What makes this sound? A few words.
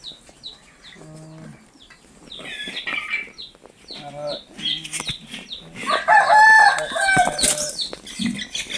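chicken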